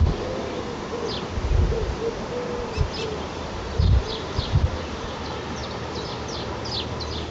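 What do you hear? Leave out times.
Small songbirds at garden feeders giving scattered short, high-pitched chirps in quick little clusters.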